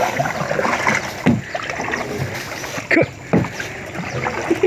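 A paddle dipping and pulling through the water beside a small HDPE plastic rowboat, with light splashing. Three sharp knocks stand out, one about one and a half seconds in and two close together just after three seconds.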